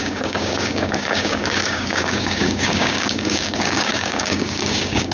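Clear plastic sheet protector crinkling and crackling in irregular small clicks as it is handled and a card with a crochet sample is slid inside.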